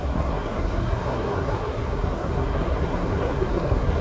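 Britten-Norman BN-2 Islander's twin propeller engines running steadily at low power as it taxis, heard from a distance as an even drone with a low rumble.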